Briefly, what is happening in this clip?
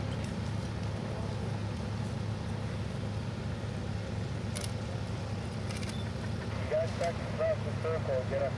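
A steady, unchanging engine drone throughout.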